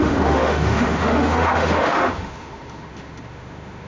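2020 Subaru Outback XT's tyres spinning on a steep slope of dry, loose dirt, churning the surface over the steady drone of its turbocharged flat-four pulling under throttle, with no grip to climb because X-Mode is off. It cuts off sharply about two seconds in, leaving a faint low hum.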